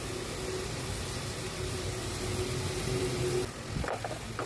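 A steady low hiss of chicken cooking in a metal pot on a gas burner. Near the end, a wooden spatula scrapes and knocks against the pot a few times as the chicken pieces are stirred.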